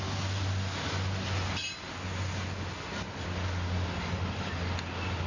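Freight train of autorack and double-stack container cars rolling past on the rails: a steady low rumble, with a sharp clank about one and a half seconds in and a few faint high squeaks near the end.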